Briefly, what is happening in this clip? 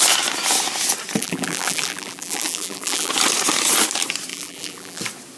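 Plastic mailer bag and plastic-sleeved sticker packs crinkling and rustling as the package is opened and its contents are handled.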